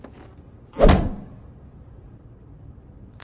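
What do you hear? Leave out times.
A housefly buzzing faintly.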